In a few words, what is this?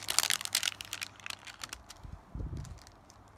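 plastic wrapping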